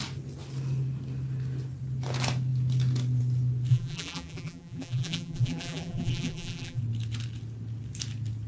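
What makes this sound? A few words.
plastic sheet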